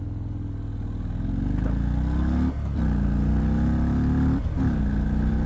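Harley-Davidson FXDR 114's Milwaukee-Eight 114 V-twin accelerating hard from a standstill. The engine note rises, breaks briefly for an upshift about three seconds in, rises again and shifts once more near the end.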